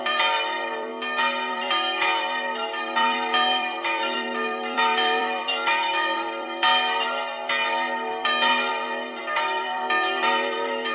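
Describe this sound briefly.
Several swinging church bells ringing together in a full peal.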